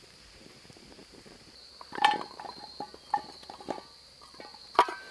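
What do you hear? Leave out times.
A knife slicing an onion and potatoes into a small metal pot held in the hand.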